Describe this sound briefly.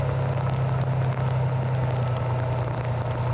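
Fire truck's engine idling steadily: an even, low drone.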